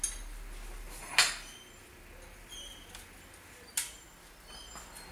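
Metal clinks and clicks of a socket wrench working the engine-mount bolt: one sharp metallic clank a bit under one and a half seconds in, another about halfway through, with lighter ticks between.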